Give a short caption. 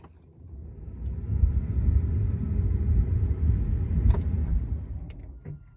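Volkswagen Touareg V10 TDI being cranked on the key without starting.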